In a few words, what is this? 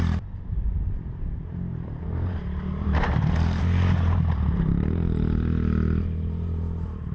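motorcycle engine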